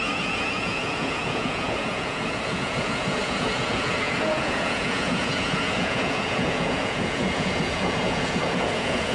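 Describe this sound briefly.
A Thameslink Class 700 (Siemens Desiro City) electric multiple unit pulling past at low speed.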